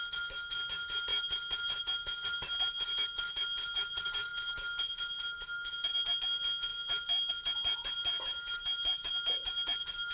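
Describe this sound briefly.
Temple bell rung rapidly and without pause.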